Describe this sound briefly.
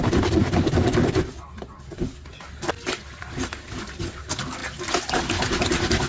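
A wet, soapy terry-cloth rag scrubbed by hand against a ridged washboard.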